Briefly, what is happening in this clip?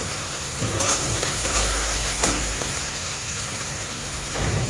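Chopped onion, tomato and carrot frying in oil in a metal kadai with a steady sizzle.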